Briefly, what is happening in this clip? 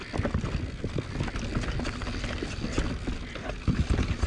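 Mountain bike rolling along a dirt and rock trail: steady tyre noise with many small knocks and rattles from the bike over the rough ground.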